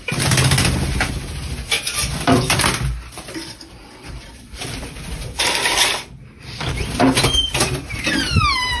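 Handling noise and a few sharp knocks as a door and a casement window are worked open. Near the end comes a squeal that slides down in pitch.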